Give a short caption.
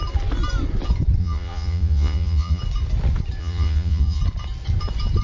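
Wind rumbling on the phone microphone, with goats calling faintly in the background among many short, high clinking notes.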